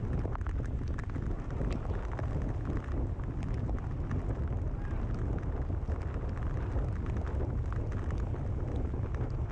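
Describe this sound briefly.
Heavy, steady wind rumble across the microphone of a rider moving at racing speed, with scattered light clicks.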